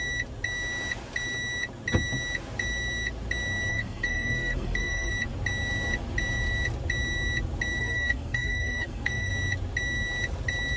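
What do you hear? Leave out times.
A car's in-cabin reverse warning buzzer beeps at an even, quick rate over the low hum of the engine: the car is in reverse and backing slowly along the road.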